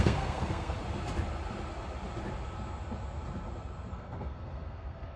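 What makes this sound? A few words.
tamping machine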